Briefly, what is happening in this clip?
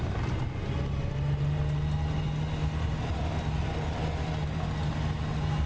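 Car driving at a steady low speed, heard from inside the cabin: a constant low engine drone with tyre and road noise.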